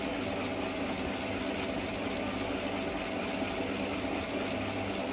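Kenwood stand mixer running at a steady speed, its motor humming as the beater churns a thick sweet-potato cake batter in the steel bowl.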